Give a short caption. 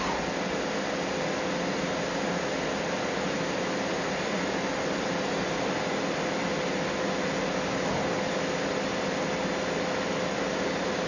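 CNC machining centre running: a steady mechanical hum with a held tone.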